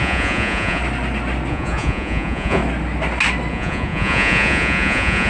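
Steady background noise with a low hum, and one sharp click about halfway through.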